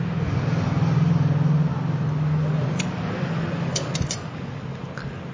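Cloth being handled while a hole is made in it, with a few sharp clicks about three and four seconds in. A low steady hum runs under the first half.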